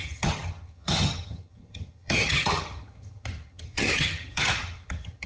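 Desk stapler, opened out flat and used as a tacker, driving staples through paper into a board: a series of sharp clacks, about seven, a second or so apart.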